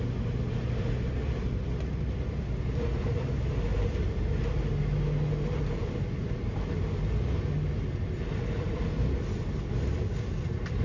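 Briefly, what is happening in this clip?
A Kenworth W900L's Caterpillar diesel running on the highway, heard from inside the cab over a steady rush of wind and road noise.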